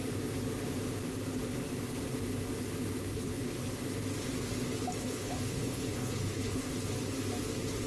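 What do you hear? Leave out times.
Chopped red onions sizzling in hot oil in a pot as a wooden spoon stirs them, with a few faint ticks, over a steady low mechanical hum like a fan.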